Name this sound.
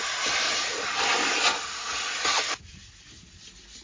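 pressure washer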